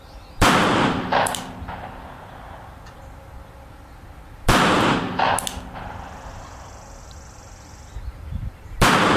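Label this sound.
revolver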